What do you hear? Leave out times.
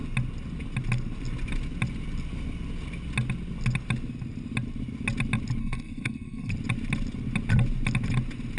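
KTM adventure motorcycle's V-twin engine running steadily at a low pitch, with frequent irregular sharp clicks and clatter as the bike rolls over loose rock and gravel.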